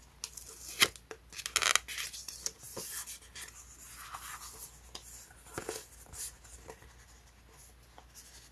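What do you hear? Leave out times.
Paper sticker sheets handled by hand: faint, intermittent rustling and sliding as the sheets are fanned out and rubbed against each other.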